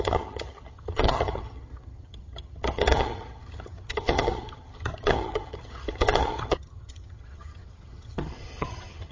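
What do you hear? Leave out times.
Irregular small clicks, taps and scrapes from a screwdriver working the screw terminals of a PID temperature controller.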